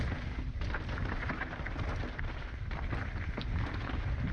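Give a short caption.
Mountain bike descending a rocky trail: a steady loud wind rumble on the helmet camera's microphone, with frequent knocks and clatter as the tyres and bike hit rocks.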